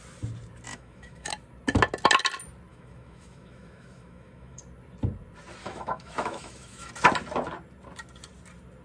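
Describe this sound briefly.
Wooden boards knocked and scraped against a wooden stair stringer as they are held up and positioned by hand.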